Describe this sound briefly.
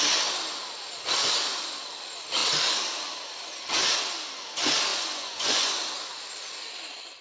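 Handheld power drill boring pilot holes through a wooden board.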